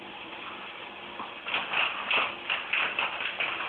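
Ferrets at play: a quick, irregular run of light clicks and taps, beginning about one and a half seconds in and lasting about two seconds.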